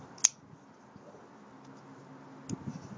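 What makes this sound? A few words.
folding knife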